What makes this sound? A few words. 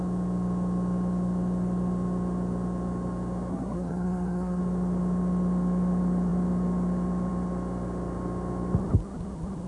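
hum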